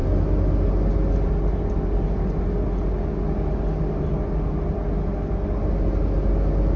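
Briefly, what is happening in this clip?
On-board sound of a Scania N230UD double-decker bus under way: a low rumble of diesel engine, driveline and road noise, with engine tones rising and falling as the bus changes speed.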